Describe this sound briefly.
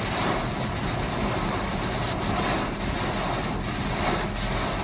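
Steady noise of heavy rain and wind over the rumble of car engines on a flooded highway.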